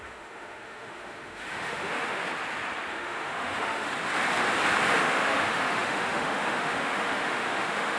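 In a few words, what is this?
ocean waves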